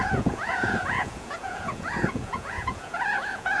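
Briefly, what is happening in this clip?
Meerkats play-fighting, giving many short chirping calls in quick succession, each rising and falling in pitch.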